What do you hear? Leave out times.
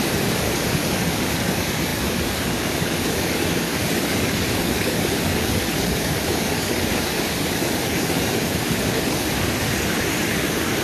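Fast, muddy river rushing loudly and steadily, with water pouring over the edge of a low road crossing.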